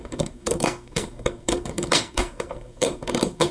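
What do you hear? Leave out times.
Small magnetic balls clicking and clacking as they snap together and are pressed into blocks by hand: quick, irregular runs of sharp clicks with a few louder snaps among them.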